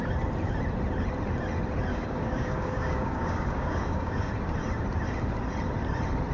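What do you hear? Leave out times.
Coast Guard helicopter running overhead: a steady rumble with a faint steady whine.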